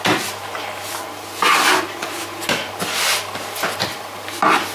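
Kitchen knife cutting through soft bread dough and knocking against a floured wooden tabletop: several short sharp knocks with soft scraping and rubbing between them.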